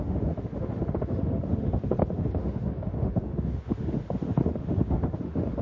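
Wind buffeting a phone's microphone: a loud, gusty rumble that rises and dips unevenly.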